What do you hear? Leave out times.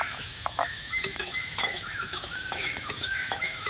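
Chopped chili and aromatics frying and sizzling in oil in a steel wok, with a metal ladle stirring and scraping the pan, while birds chirp over and over and a steady high drone runs underneath.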